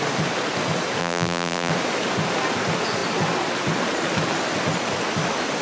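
Steady rain falling: an even hiss with a scatter of small drop taps underneath.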